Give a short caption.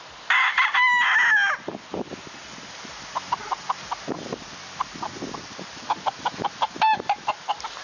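Six-month-old gamefowl stags (young roosters) crowing.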